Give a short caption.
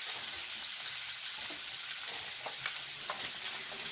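Chopped vegetables and shredded chicken sizzling steadily in a frying pan, stirred now and then with a few faint clicks of the spatula.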